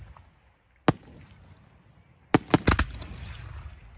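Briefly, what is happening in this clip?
Professional display fireworks fired from racks of mortar tubes.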